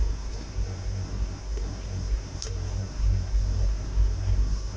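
Steady low electrical hum with a few faint, brief clicks.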